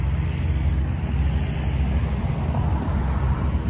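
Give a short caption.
Single-engine Cessna Caravan floatplane's PT6A turboprop and propeller at takeoff power as it climbs away after liftoff: a steady drone that slowly grows fainter.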